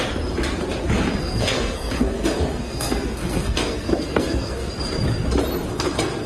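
Footsteps of several people climbing stairs together, about two or three steps a second, over a steady low rumble.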